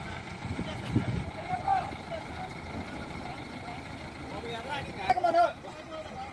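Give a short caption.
Roadside vehicle noise.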